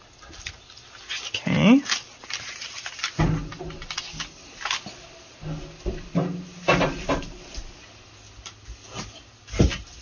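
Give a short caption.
Paper and envelope being handled on a craft mat: scattered soft rustles, taps and pencil marks on paper.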